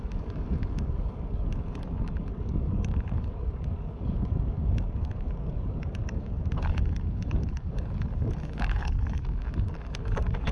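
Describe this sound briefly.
Wind rumbling on a handlebar-mounted camera's microphone as a road bike rolls along pavement, with steady tyre noise and frequent small clicks and knocks from the ride.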